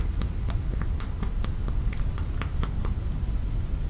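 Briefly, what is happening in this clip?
Drinking water from a plastic bottle in long swallows.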